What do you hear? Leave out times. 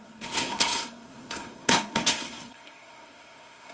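Clicking and clattering around a DVD player with its disc tray out as a cat paws at it.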